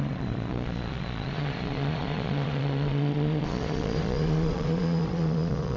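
Jet boat engine running at speed, a steady drone whose pitch climbs slightly from about one and a half seconds in, over the rush of water spray and wind.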